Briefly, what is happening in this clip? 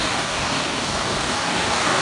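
Black Sea surf.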